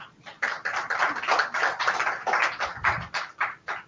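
A few people clapping lightly and unevenly, a quiet patter of hand claps that starts under a second in and dies away near the end.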